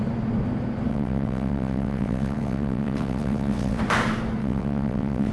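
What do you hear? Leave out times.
A steady low electrical hum in the room.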